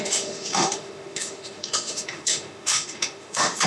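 Spatula scraping the sides of a stainless steel stand mixer bowl of thick cheesecake batter: a string of short, separate scrapes and taps, with the mixer stopped.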